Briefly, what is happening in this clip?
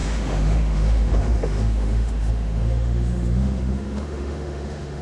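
All-terrain vehicle engine running under way.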